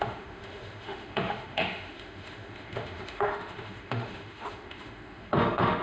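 Wooden spatula stirring and scraping a chicken and onion filling in a frying pan, with irregular knocks against the pan, the loudest near the end, over a faint sizzle of frying.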